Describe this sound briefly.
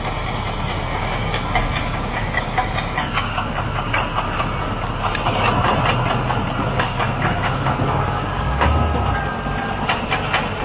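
A Caterpillar D6T XL bulldozer clearing brush: its diesel engine runs steadily under a dense clatter and crackle from its tracks and the brush it is pushing through.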